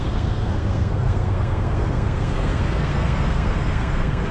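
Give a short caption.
Steady city traffic and road noise heard from a vehicle moving along the street, with a heavy low rumble throughout.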